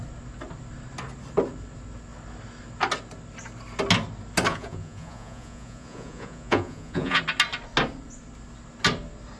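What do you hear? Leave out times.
An aluminium radiator being handled and set into place in a vehicle's radiator support: a string of separate knocks and clunks.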